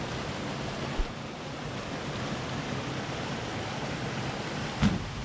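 Steady rushing noise, with a short low thump about a second in and a sharper knock near the end.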